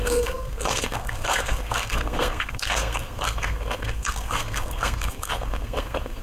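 Close-miked chewing of a mouthful of chicken salad with raw onion: a steady run of irregular crisp crunches.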